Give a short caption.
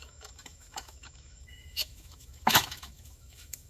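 Water sloshing and pouring in two short swells.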